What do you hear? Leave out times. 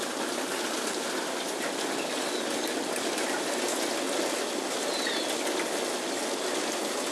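Heavy thunderstorm rain falling steadily.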